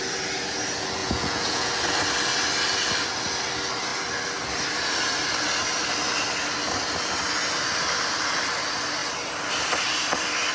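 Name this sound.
vacuum cleaner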